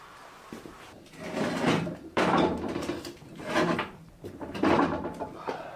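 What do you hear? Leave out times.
Hand tools and metal parts scraping, rubbing and clinking: a scraper digs packed dirt and old grease out of a Land Rover Series 1 front-axle swivel housing, with knocks of the hub and brake parts against a steel workbench.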